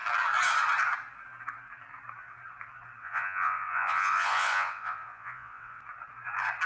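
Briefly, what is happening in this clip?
Spirit box radio sweep through a small speaker.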